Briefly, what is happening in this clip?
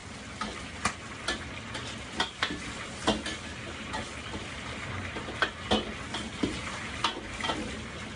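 Stir-frying in two steel woks: oil sizzling around eggplant and around noodles being crisped, with frequent sharp metal clanks and scrapes as a ladle and spatula strike and stir in the woks.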